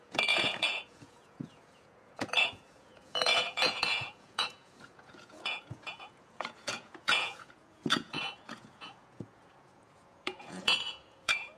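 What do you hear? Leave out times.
Dishes and utensils clinking and knocking as they are handled: irregular separate clinks and taps, some ringing briefly.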